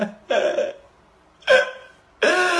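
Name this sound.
human voice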